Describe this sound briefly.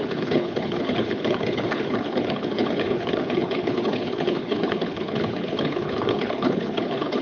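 Water at a rolling boil in a stainless steel pot, with several eggs jostling in it and knocking against each other and the pot in a steady, rapid rattle.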